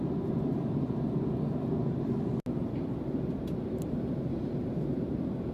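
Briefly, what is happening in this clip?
Steady drone of a Boeing 767-400ER cabin at cruise: engine and airflow noise, low and constant, heard from an economy seat.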